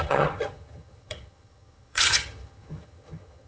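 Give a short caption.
Sparse light clicks and knocks, about a dozen at uneven intervals, with soft rustling and scraping in between: small parts and tools being handled in hand-work on a mandolin.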